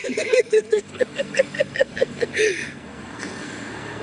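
A person laughing in a quick run of short pulses that ends just under three seconds in.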